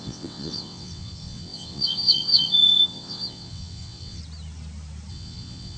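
Ortolan bunting singing: one short, loud phrase of three or four quick high notes followed by a lower, longer held note, about one and a half seconds in. Fainter high chirps sound on and off around it.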